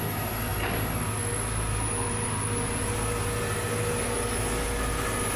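Sumitomo SH210 long-reach excavator's diesel engine running steadily under load, with a steady whine, as the boom lifts a bucketful of dredged river mud. A faint clank about half a second in.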